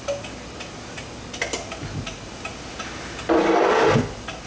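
Small beta Stirling engine, running on the heat of a mug of hot water, its flywheel and piston linkage ticking faintly as it turns. A man's voice makes a brief murmur about three and a half seconds in.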